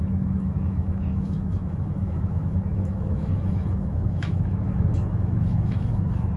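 Steady low rumble and hum inside a moving cable car gondola cabin, with a few faint ticks.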